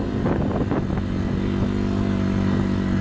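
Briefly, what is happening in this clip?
Four-wheeler (ATV) engine running as it drives over snow.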